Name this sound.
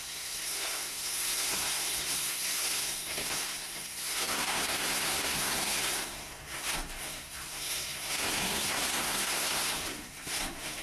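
hay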